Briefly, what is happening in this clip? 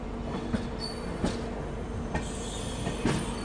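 Passenger train rolling slowly out of a station, heard from one of its coaches. Over a steady hum come a few sharp knocks as the wheels cross rail joints and points.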